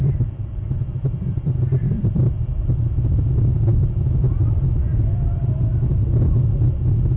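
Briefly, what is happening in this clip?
Steady low wind rumble on an outdoor nest-cam microphone, with faint, short, high chirps of birds now and then.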